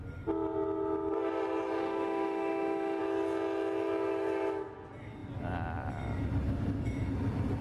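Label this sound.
passenger train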